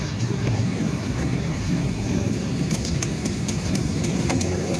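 Steady outdoor background rumble, low and even, with a few faint light clicks over the second half.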